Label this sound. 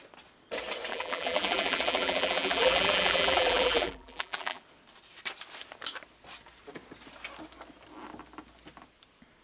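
sewing machine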